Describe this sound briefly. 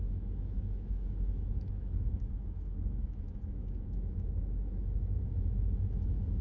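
Steady low rumble of a car's engine and tyres on a wet road, heard from inside the moving car's cabin.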